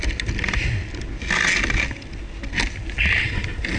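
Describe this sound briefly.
Snow crunching and scraping under a snowboard and a seated rider shifting about, with rustling clothing and irregular sharp clicks as a boot is unstrapped from its snowboard binding.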